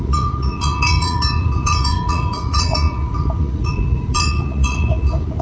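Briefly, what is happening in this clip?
A livestock bell on a grazing water buffalo clinks in irregular clusters, the same few ringing notes struck over and over, with a steady low rumble underneath.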